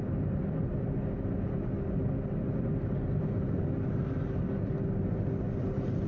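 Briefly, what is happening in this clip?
Steady low drone of a running vehicle.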